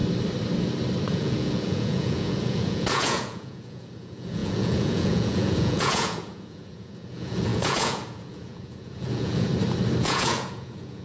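Meite pneumatic brad nailer firing four times, sharp single bangs at uneven intervals, driving brads through a wooden disc into a wooden block. A steady mechanical hum runs underneath.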